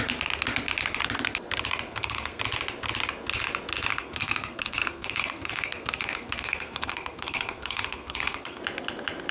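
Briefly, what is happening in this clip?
Fast typing on a mechanical keyboard in a sound test.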